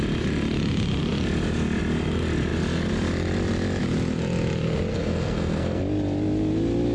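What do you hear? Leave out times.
Small single-cylinder mini bike engines running hard on a trail lap, their pitch rising and falling as the throttle is opened and closed, with wind and rumble on an onboard camera microphone.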